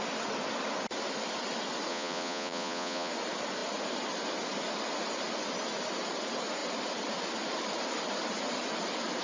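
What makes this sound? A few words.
floodwater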